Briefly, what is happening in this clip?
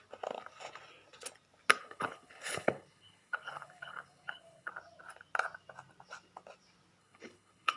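Irregular clicks, knocks and light scrapes as a leather shoe and a small plastic jar of leather cream are handled and turned over in the hands, with a low hum beneath.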